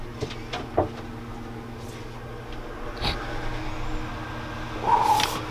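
Cornstarch molding trays being lifted, knocked and shifted, with scattered knocks and scrapes, a louder run of handling noise about halfway through, all over a steady low hum.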